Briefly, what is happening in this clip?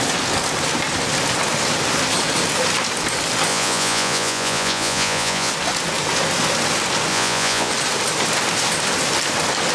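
Hail and heavy rain pelting a gravel yard and concrete.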